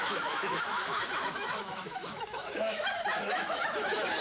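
Studio audience laughing, a long continuous wave of laughter that dips briefly about halfway through and then swells again.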